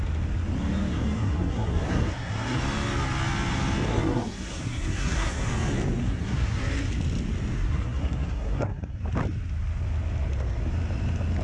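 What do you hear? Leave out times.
Triumph Tiger 900 Rally Pro's three-cylinder engine running under load.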